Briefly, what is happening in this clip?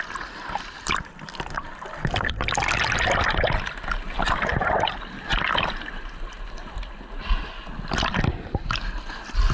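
Underwater churning of a snorkeler's swim fins kicking: bubbles and sloshing water in irregular surges, with scattered sharp knocks.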